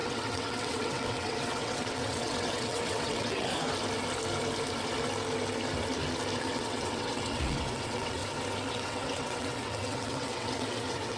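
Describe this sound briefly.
Chicken curry simmering and sizzling in a stainless steel pot.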